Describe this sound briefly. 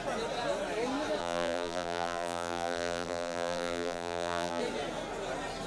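Crowd chatter: many voices talking over each other at once, steady throughout, with no single voice standing out.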